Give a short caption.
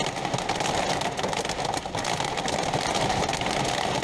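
Heavy hail and rain drumming hard on the RV's roof and body in a dense, unbroken clatter of countless small impacts.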